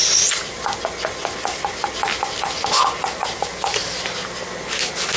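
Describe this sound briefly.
Shih Tzu puppies squeaking and whining.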